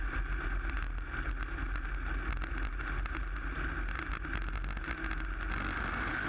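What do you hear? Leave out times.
On-board sound of a dirt-track sprint car's engine with wind on the microphone.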